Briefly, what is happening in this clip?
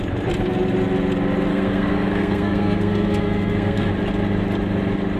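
Car engine heard from inside the cabin, rising in pitch as the car accelerates.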